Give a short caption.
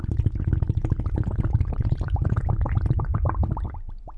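Underwater recording of whale sounds.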